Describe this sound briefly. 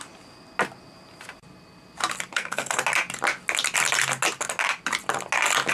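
Mini plastic sport stacking cups being stacked and unstacked at speed in a cycle sequence.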